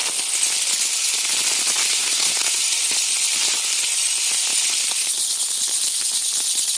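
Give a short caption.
Electric angle grinder with a grinding disc working the inside of a hard river-stone mortar: a steady, gritty grinding hiss with constant crackle from the stone.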